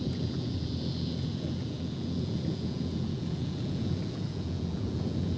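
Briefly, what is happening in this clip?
Yamaha 242 Limited jet boat's engines idling: a steady low rumble with a faint steady high whine over it.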